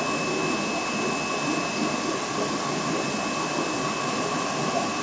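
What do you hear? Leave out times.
A small motor running steadily.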